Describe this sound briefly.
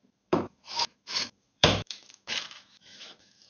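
Close-up kitchen food-prep sounds.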